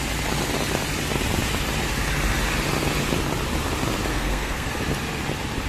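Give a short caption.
Heavy rain falling steadily and pattering on the road and nearby surfaces.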